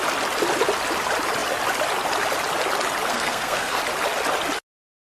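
Water running and splashing, a steady burbling hiss that cuts off suddenly about four and a half seconds in, then silence.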